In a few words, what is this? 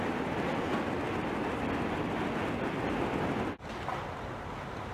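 street ambience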